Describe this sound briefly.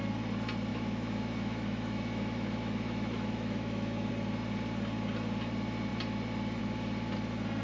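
Kubota BX23S tractor's three-cylinder diesel engine running steadily while its backhoe digs at a large rock.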